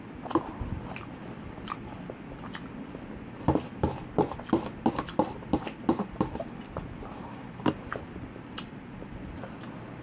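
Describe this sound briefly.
Close-miked chewing of lasagna: short wet mouth clicks, a few scattered.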